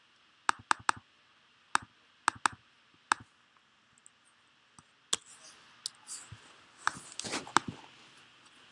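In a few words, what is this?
computer mouse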